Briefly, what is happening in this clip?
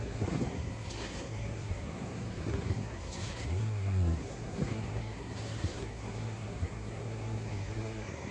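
Carpet-cleaning extraction wand drawn across commercial carpet, with the steady rush of suction and a low machine hum.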